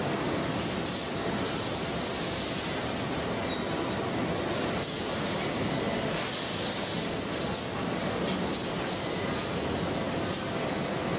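Automatic bag-palletizing line running: a steady mechanical noise from the robot and conveyors, with a few faint clicks.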